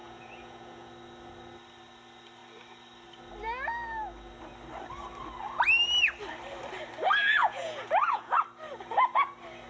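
High-pitched wordless squeals and cries from girls, each sliding up and down in pitch. They start about three and a half seconds in and come again and again through the rest.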